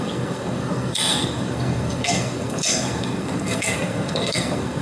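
A person drinking from a glass: a handful of short, sharp gulps and clicks spread over several seconds, the loudest about a second in.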